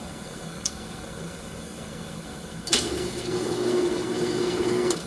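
L-bar shrink sealer at work: the seal head knocks shut, then a sharp clack about two and a half seconds in and a steady electric hum for about two seconds that stops suddenly as the machine runs its seal-and-transfer cycle.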